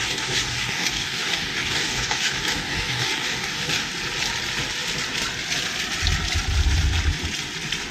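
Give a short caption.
Small fountain jet splashing into a stone basin of water.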